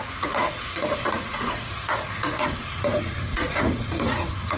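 A metal spoon scraping and clinking against a stainless steel pot as washed rice is stirred, frying in oil with onions, garlic and carrots until its water cooks off. There are irregular scrapes, a few a second, over a faint sizzle.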